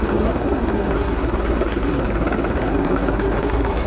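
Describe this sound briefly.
New Holland 3630 tractor's three-cylinder diesel engine running steadily while it pulls a reversible plough.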